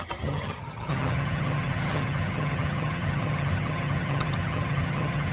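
Truck engine idling: a steady low drone that starts suddenly about a second in and holds unchanged.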